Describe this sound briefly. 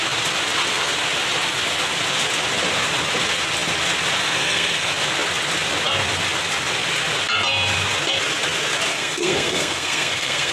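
A pot of chicken broth on the stove.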